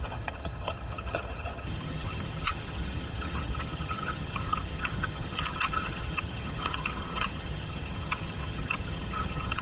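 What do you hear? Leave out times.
Muffled underwater sound picked up by a submerged camera.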